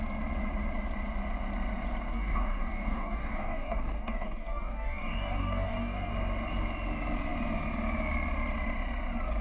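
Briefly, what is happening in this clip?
Motorcycle engines running steadily while riding in a group, heard from a bike-mounted camera.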